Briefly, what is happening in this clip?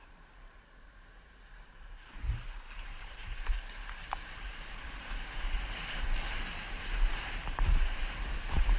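Sea water washing around a kayak.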